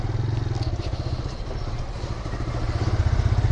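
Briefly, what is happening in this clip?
Motorcycle engine running at low speed along the lane.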